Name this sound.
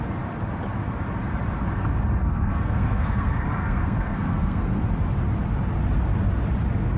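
diesel locomotive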